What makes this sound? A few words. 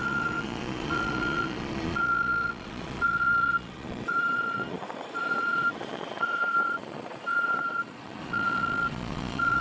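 reversing alarm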